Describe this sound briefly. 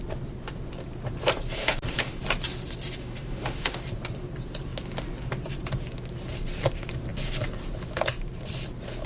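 Silicone mold being flexed and peeled away from a cured resin tray: irregular sticky crackling and clicking as the silicone lets go of the resin edges, over a steady low hum.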